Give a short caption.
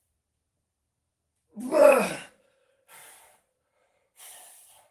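A man breathing hard in short, sharp exhales while doing pull-ups.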